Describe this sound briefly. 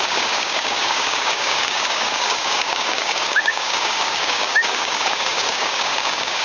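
Steady rain falling on the forest canopy's leaves, an even hiss of drops that keeps on without a break.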